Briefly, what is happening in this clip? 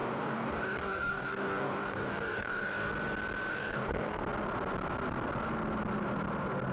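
Loud in-cabin sound of a car engine running hard at track speed, with wind and road noise.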